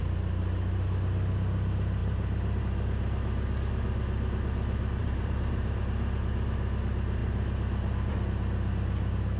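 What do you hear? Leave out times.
An old Hyster forklift's engine starting abruptly and settling into a steady idle.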